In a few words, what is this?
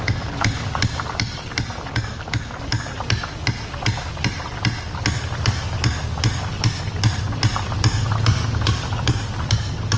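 ladle tapping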